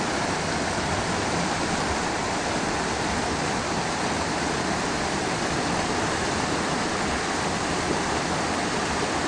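Small mountain stream rushing over rocks and a short whitewater cascade, a steady, unbroken sound of running water.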